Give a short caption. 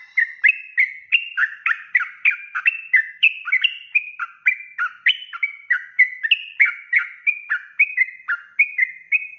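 Yellow-vented bulbul (trucukan) singing in the fast, unbroken 'ropel' style.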